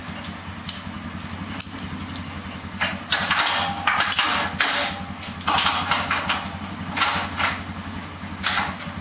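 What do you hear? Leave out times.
Sawmill engine idling steadily.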